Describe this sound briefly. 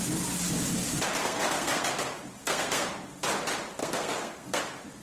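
Correfoc fireworks: a steady rushing hiss of hand-held spark-spraying fireworks.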